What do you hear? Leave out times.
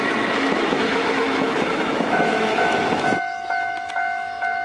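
Kotoden electric train running, with rail and motor noise that slowly grows louder.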